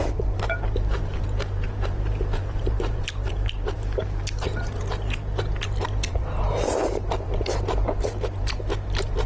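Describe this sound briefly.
Close-miked eating of noodles in sauce.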